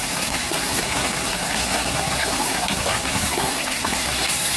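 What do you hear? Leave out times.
Battered banana fritters deep-frying in plenty of hot oil in a pan: a steady bubbling sizzle, dotted throughout with small crackles and pops.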